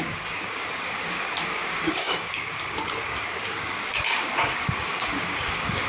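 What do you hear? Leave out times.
Metal forks and spoons clinking and scraping against ceramic plates while eating, in irregular short clinks, a few of them sharper and ringing.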